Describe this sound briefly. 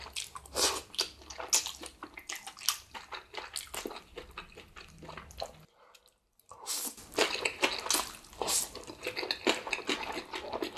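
Close-up eating sounds: a person slurping and chewing saucy black-bean instant noodles (Chapagetti), a dense run of wet slurps and smacks, with three short pauses.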